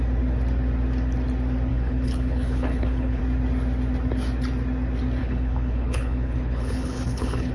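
Close-up chewing and squishy mouth sounds of someone eating saucy broccoli in brown sauce, with a few faint clicks scattered through, over a steady low hum.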